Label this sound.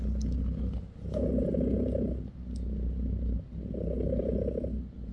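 cat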